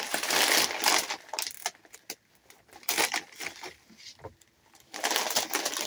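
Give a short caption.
Plastic Doritos chip bag crinkling as a hand rummages inside it for chips, in two long spells of rustling.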